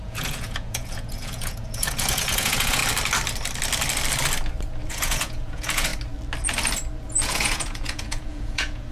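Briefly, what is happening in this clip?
Silver Reed LK150 knitting machine carriage pushed across the needle bed to knit two rows, one pass each way, its needles clicking and clattering in a rapid run on each pass.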